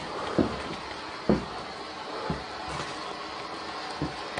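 Soft footsteps on a wooden floor, a few dull thuds about a second apart, over faint room hiss, with a sharp click at the start.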